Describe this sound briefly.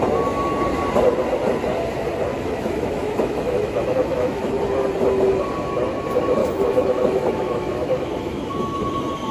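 Tokyo Metro 6000 series electric commuter train (ex Chiyoda Line, running as a KRL Commuter Line set) rumbling along the station platform.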